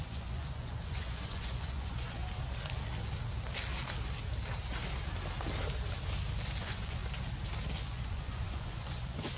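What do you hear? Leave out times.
Steady, high-pitched chorus of insects shrilling without a break, over a low steady rumble and a few faint ticks.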